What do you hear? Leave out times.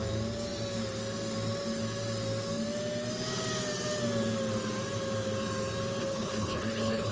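Small pneumatic orbital sander running with a steady whine. Its pitch wavers slightly as it is pressed and moved over the tanker's painted body to sand down a repaired dent before repainting.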